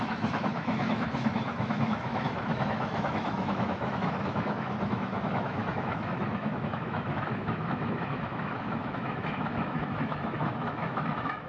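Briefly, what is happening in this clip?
BR Standard Class 9F 2-10-0 steam locomotive passing with a train of coaches: its exhaust and running grow louder as it approaches, stay loud as it goes by.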